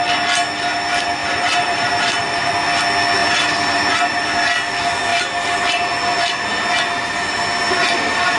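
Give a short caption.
Electric wire rope winch running, its drum turning as steel wire rope winds on, with a steady whine from the motor and gearbox.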